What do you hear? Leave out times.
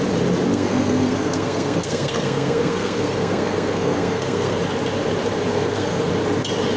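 Steady sizzling hiss of cooking in a steel wok on a lit stove, with a metal ladle scraping against the wok a few times.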